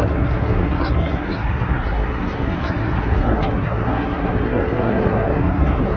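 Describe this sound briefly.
Steady city traffic noise with a low rumble, swelling now and then as vehicles pass.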